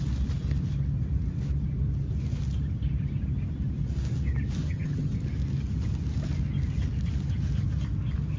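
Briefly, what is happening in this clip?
Outdoor field ambience: a steady low hum under scattered light clicks and rustles, with a few faint short chirps.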